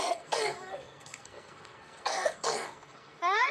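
A person coughing: two pairs of short coughs, the first pair soon after the start and the second about two seconds in. A child's high-pitched voice starts near the end.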